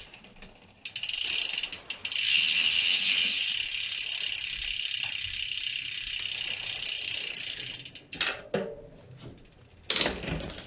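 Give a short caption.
Mountain bike drivetrain turned over by hand in a work stand.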